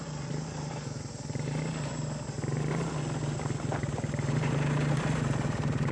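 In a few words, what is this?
motorcycle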